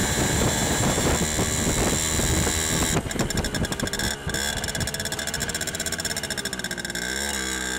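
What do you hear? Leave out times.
Simson S50 moped's 50 cc two-stroke single-cylinder engine running on a test ride, freshly repaired with a new carburettor float and new contact breaker points to cure its stalling.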